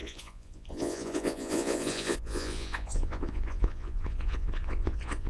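A person slurping a slice of raw salmon into the mouth for about a second and a half, starting about a second in, then chewing it with many small wet mouth clicks.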